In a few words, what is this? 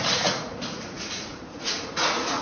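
footsteps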